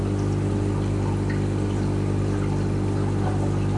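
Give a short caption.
Reef aquarium's running water trickling and splashing steadily over the even hum of its pumps.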